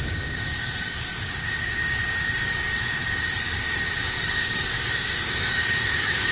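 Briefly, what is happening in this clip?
MiG-31BM interceptor's twin D-30F6 turbofan engines running as the jet taxis: a steady jet rumble with a high turbine whine.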